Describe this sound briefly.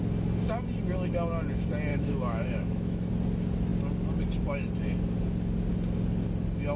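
Car engine and road noise heard from inside the cabin while driving.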